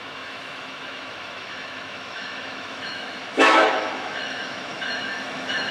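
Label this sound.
crossing bell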